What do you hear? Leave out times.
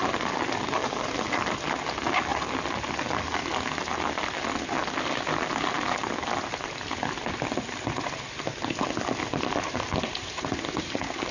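Steady rain pattering on the road and surrounding foliage.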